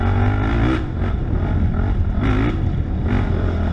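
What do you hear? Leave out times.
Off-road racing motorcycle engine heard from on the bike, rising and falling with the throttle as it rides a rough wooded trail.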